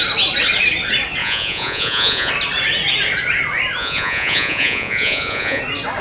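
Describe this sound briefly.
Several caged white-rumped shamas singing at once: a dense, unbroken mix of rapid whistles, trills and chattering phrases from competing birds.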